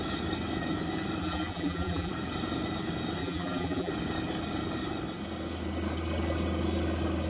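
Truck-mounted borewell drilling rig running steadily, its engine and air compressor going at a constant pitch, with a rush of air blowing water and rock cuttings up out of the borehole. A deeper steady hum sets in about two-thirds of the way through.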